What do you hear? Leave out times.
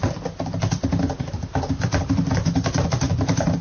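Fast typing on a Dell laptop's chiclet keyboard: rapid key clicks in long runs, broken by a few brief pauses.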